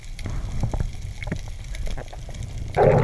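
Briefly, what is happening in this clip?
Muffled underwater water noise picked up by a camera below the surface: swishing and gurgling water as a freediver swims, with scattered sharp clicks.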